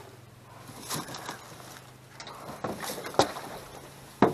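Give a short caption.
Aluminium jon boat coming ashore: irregular knocks and clunks from the hull and the gear inside it.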